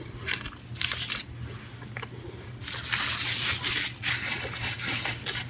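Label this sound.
paper wrapper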